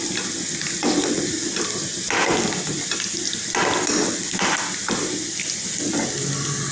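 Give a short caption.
Potato pieces sizzling steadily in hot oil in a kadai, with a metal spatula scraping and knocking against the pan several times as they are turned. The potatoes are fried through.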